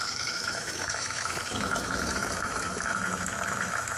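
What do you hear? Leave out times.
A Konapun toy pork cutlet fizzing and bubbling in a pot of water as a stand-in for deep-frying.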